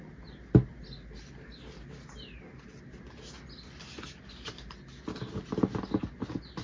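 Paper leaflets and cards being handled and shuffled on a tabletop, with a single sharp knock about half a second in and a flurry of rustling and tapping near the end as the papers are squared up.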